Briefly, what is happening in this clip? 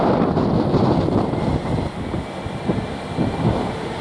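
Strong, gusty wind buffeting the microphone, a loud rushing rumble, with the jet engine noise of landing airliners mixed into it.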